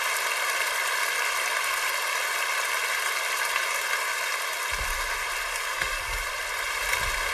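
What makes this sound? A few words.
static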